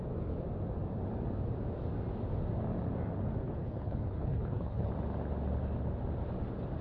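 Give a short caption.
Jet engines of a British Airways Boeing 777 airliner running as it taxis: a loud, steady rumble.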